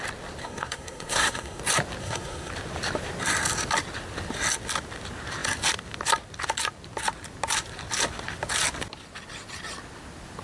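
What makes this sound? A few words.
blade on wood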